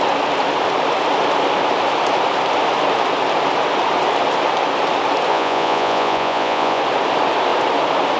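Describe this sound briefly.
Rain falling steadily.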